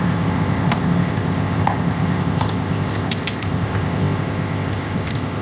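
A metal ladle clicking and clinking against a stainless steel stockpot as hot grape juice is stirred and ladled for jelly: a handful of scattered light clicks, the loudest about one and a half seconds in and a quick run of three near the middle, over a steady low hum.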